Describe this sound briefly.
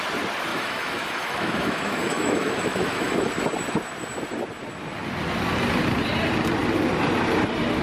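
Street traffic noise.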